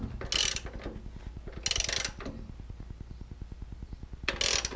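Socket ratchet clicking in three short runs as it is swung back and forth on an Indian Chieftain's rear axle hardware, loosening it to adjust the drive belt.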